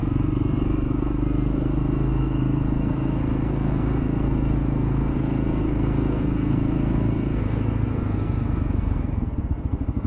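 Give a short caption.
Motorcycle engine running steadily under way, its note holding at a fairly even pitch.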